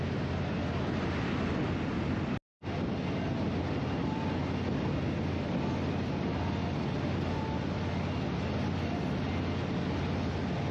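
Motorcycle riding at highway speed: a steady low engine drone under heavy wind rush on the microphone. The sound cuts out completely for a moment about two and a half seconds in.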